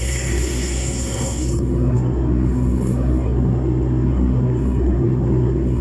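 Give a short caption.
An engine running steadily with a low, even hum.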